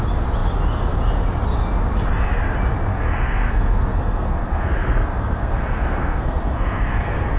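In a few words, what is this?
bird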